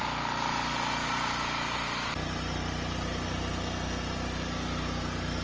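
Portable gasoline generator engines running steadily. About two and a half seconds in, the sound cuts to a different generator with its own steady engine note.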